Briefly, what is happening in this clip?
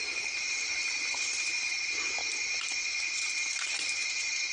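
Night insects trilling steadily on a high pitch.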